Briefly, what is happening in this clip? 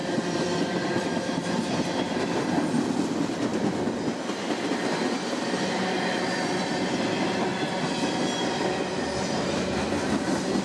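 Freight train's tank cars and covered hoppers rolling past close by: a steady loud rumble and clatter of steel wheels over the rails, with a thin steady wheel squeal running through it.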